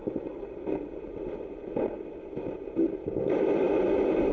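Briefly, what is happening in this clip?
Spirit box sweeping through radio stations.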